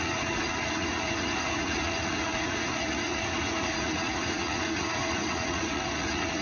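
Electric stand mixer running steadily, its flat beater turning through soft bread dough in a stainless steel bowl: an even motor whine with a high steady tone.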